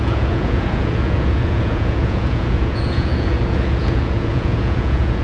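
Steady low rumble of a large gymnasium's background noise, even and unbroken, with a brief faint high tone about three seconds in.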